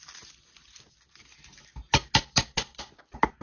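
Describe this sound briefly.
Garlic deep-frying in hot oil, a crackling sizzle with many small pops.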